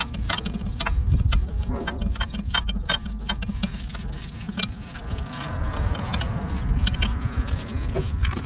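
Irregular metallic clicks and clinks from hand work on the boom lift's parts, over a steady low rumble.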